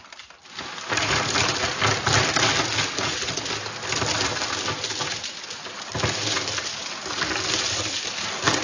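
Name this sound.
gravel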